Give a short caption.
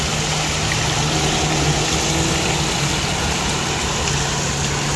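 A motorboat engine running with a steady hum, over a constant rush of wind and water.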